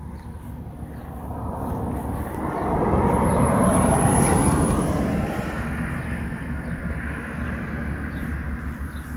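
A passing vehicle: a noise that swells to a peak about halfway through, then fades away.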